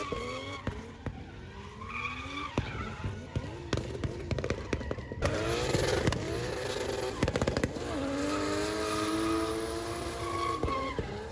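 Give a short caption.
Drift car's engine revving hard, its pitch climbing and falling back again and again as the car slides, with tyres squealing and scattered sharp cracks.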